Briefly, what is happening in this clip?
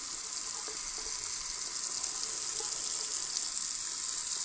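Kitchen tap running cold water into a stainless-steel sink, splashing through a plastic colander of cooked elbow macaroni to rinse off the starch.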